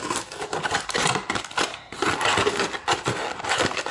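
Aluminium foil crinkling as hands press and shape a crumpled foil ball into a bowl: a quick, irregular run of small crackles.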